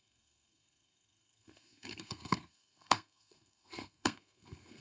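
Plastic DVD cases being handled: rustling and scraping of plastic, with two sharp clicks a little over a second apart. It starts after about a second and a half of near silence.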